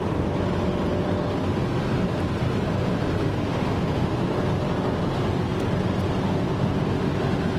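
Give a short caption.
Mercedes-Benz C63 AMG's 6.2-litre V8 running hard at a steady high speed, its note barely changing, under loud wind and road noise inside the cabin. The car is sitting on its 250 km/h speed limiter and can go no faster.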